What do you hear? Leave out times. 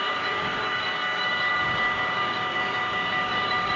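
Dutch level-crossing bells ringing steadily while the barriers lift after a train has passed.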